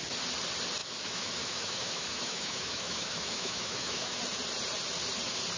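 River water rushing steadily, an even loud hiss with a brief break about half a second in.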